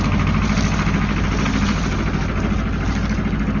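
A steady low motor-like hum, with corn leaves rustling against the phone as it pushes through the stalks.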